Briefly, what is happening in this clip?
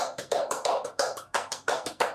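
Percussive massage.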